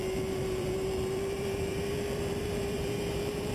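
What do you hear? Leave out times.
Sport motorcycle's engine pulling at speed, its note climbing slowly and steadily the whole time as the bike accelerates in one gear through a long corner. Heavy wind rush over the microphone runs under it.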